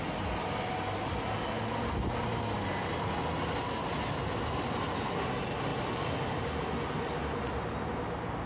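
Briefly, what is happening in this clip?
Class 345 Crossrail electric multiple unit running past on the main line.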